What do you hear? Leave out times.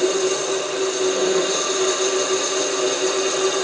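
SC2 mini lathe running under load as a parting-off tool is hand-fed into a 28 mm aluminium rod: a steady motor and spindle tone with a higher steady tone over the scraping hiss of the cut.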